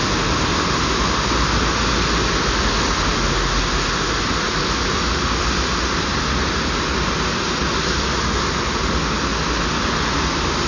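PESA Elf EN76 electric multiple unit standing at the platform, its auxiliary equipment and ventilation giving a steady low hum and hiss.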